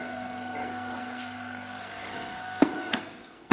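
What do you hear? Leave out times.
Sharp metallic knocks and clanks as the pipe clamps of a hydraulic butt fusion welding machine are tightened with a wrench.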